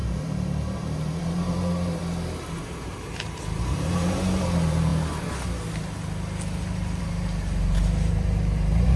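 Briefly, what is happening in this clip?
BMW M2 Competition's twin-turbo straight-six engine running as the car drives out and past.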